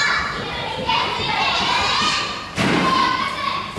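Children's voices chattering and calling in a large gymnasium hall, with one dull thump about three-quarters of the way through.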